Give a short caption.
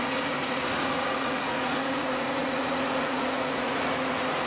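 Compact track loader's diesel engine running steadily at a constant speed, with a steady whine over it.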